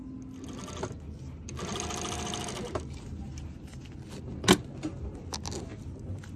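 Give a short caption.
Juki industrial sewing machine stitching a zipper into denim jeans in short runs, with several sharp clicks in between.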